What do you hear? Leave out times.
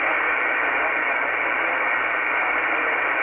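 Steady hiss of shortwave band noise from an Icom IC-R8500 communications receiver in upper-sideband mode on the 20-metre amateur band. The top end is cut off sharply by the receiver's narrow sideband filter.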